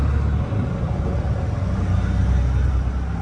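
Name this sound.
traffic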